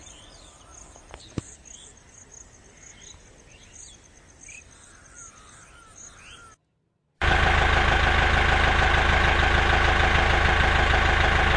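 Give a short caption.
Tractor-style engine running steadily with an even pulse.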